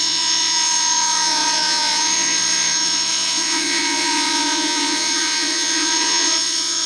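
Small handheld buzz saw running with a steady high whine as it cuts through a plaster-and-burlap field jacket. It starts abruptly, and its pitch dips briefly about two seconds in as the blade bites.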